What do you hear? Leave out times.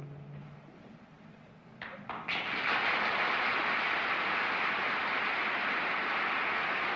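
Studio audience applauding.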